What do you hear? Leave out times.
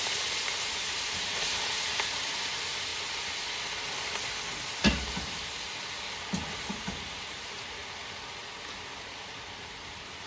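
Green salad leaves sizzling in hot melted butter in an enamelled cast-iron casserole, the hiss fading steadily.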